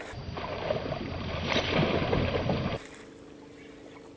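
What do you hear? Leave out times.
Fishing from a small boat.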